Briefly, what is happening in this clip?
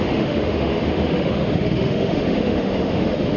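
Go-kart engine running at racing speed, heard from on board, with other karts' engines close by. The engine note rises and falls slightly as the kart drives the track.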